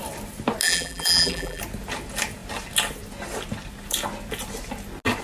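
A mouthful of Coco Pops (puffed chocolate rice cereal) in milk being chewed, with faint crunching. About half a second in, two sharp clicks of the metal spoon knocking against the glass bowl stand out as the loudest sounds.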